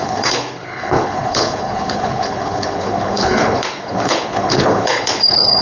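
Plastic lid and tamper-seal strip of a large chocolate-hazelnut spread tub being pried and torn open: scattered plastic clicks and crackles, with a short high squeak near the end.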